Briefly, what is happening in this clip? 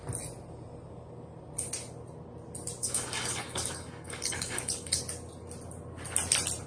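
Metal screw cap on a small brown glass bottle being twisted and worked by hand.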